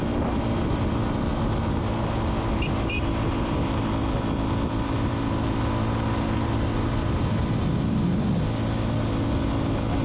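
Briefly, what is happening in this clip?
Motorcycle engine running at a steady, unchanging speed while riding, mixed with rushing wind noise.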